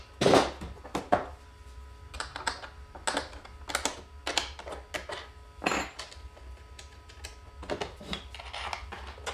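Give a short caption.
Handling noise on a wooden workbench: MDF jig parts and a cordless planer being moved, set down and fitted, making irregular knocks and clacks.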